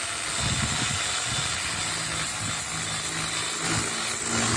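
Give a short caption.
Electric disc sander sanding the bare wooden hull of a canoe.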